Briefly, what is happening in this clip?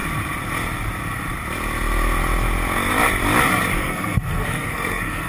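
Dirt bike engine running under way, its revs rising and falling with the throttle, with a few sharp knocks and clatters from the bike over the rough trail.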